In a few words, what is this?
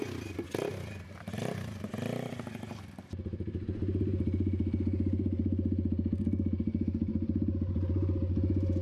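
pit bike engine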